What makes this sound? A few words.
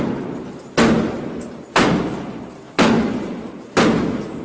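door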